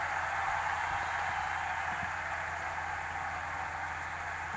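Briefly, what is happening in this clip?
Steady hiss of background noise with a few faint, low, dull thumps.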